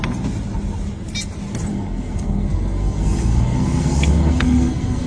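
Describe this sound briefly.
A car running on the road, heard from inside the cabin.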